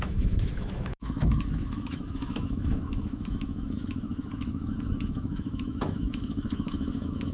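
Small wooden fishing boat's engine running steadily: a low, even engine note with a faint regular ticking over it. A brief break about a second in is followed by a single thump.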